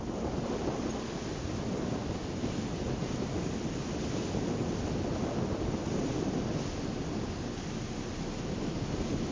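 Wind buffeting the microphone: a loud, steady, low rushing noise with no let-up.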